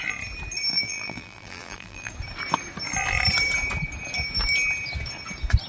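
Hooves of two Khillari bulls walking on a dirt road: faint, irregular soft knocks of their steps.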